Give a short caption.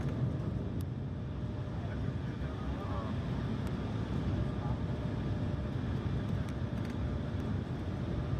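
Steady cabin noise inside an Embraer 170 airliner on final approach: the rush of its twin CF34 turbofan engines and the airflow over the lowered flaps, holding an even level, with a faint steady hum over it.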